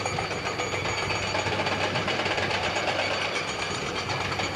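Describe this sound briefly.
Heavy demolition machinery running, with rapid, even hammering.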